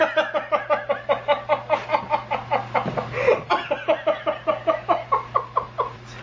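A person laughing hard, an unbroken run of short 'ha' pulses at about four or five a second that lasts about six seconds and trails off near the end.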